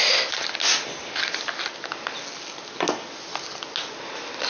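A foil retort curry pouch crinkling as it is handled and torn open, with a few short sharp crackles.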